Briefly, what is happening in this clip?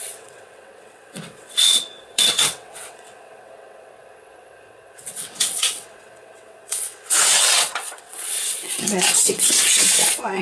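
Paper being hand-torn along a steel deckle-edge ruler in several short rips. There are sharp clinks of the metal ruler being set down and picked up, and paper rustling as sheets are handled.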